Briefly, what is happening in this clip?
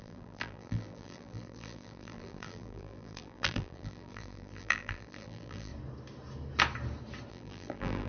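Wooden rolling pin rolling out potato dough on a floured countertop: a low rumble in stretches, with scattered clicks and knocks as the pin goes back and forth.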